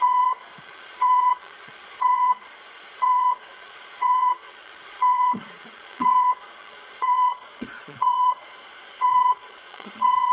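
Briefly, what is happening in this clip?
The CHU Canada shortwave time signal on 3330 kHz, received in AM on a small DSP SDR receiver and heard through its speaker.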